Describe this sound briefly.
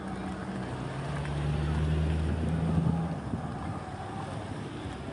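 Classic cars, among them Mercedes-Benz SL roadsters, driving slowly past one after another, engines running at low revs.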